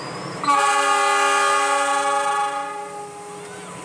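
A diesel locomotive's horn, a CC 206, sounds one loud, steady multi-tone blast. It starts abruptly a little under a second in and fades out after about two seconds.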